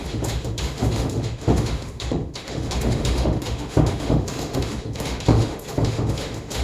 Sound effects > Objects / House appliances
DOORHdwr-Samsung Galaxy Smartphone Doorknob, Rattling Nicholas Judy TDC
doorknob, foley, knob, rattle